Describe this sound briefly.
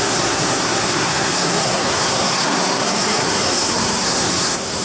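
Cummins QSL9 six-cylinder diesel running and driving a Sullivan 900CH portable air compressor.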